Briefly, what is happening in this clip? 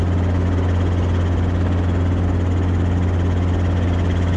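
Robinson helicopter in flight, heard from inside the cockpit: a loud, steady low drone of rotor and engine that does not change.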